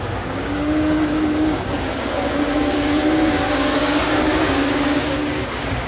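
A pack of rallycross cars racing along the circuit, engines held at high revs in a loud, steady drone with small shifts in pitch.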